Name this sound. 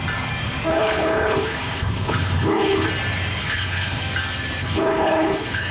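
train horn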